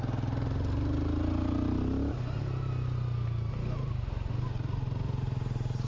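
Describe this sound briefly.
Honda CBR125R's single-cylinder four-stroke engine being ridden slowly in low gear, revving up and easing off over and over as the bike comes out of tight turns.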